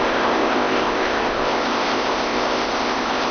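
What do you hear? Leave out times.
Steady rush of fast-flowing river water.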